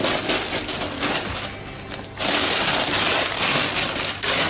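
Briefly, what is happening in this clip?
Tissue paper rustling and crinkling as it is unfolded from around a garment in a box. Small crackles come first while a ribbon is pulled loose.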